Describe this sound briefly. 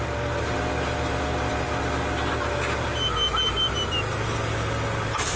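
Wood-Mizer portable bandsaw mill's engine running steadily while the saw head travels along the log.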